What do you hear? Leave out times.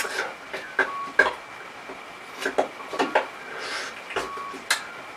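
Irregular soft clicks and taps from a person's hands and body while signing, with a few brief rustles. A faint steady high tone sits underneath.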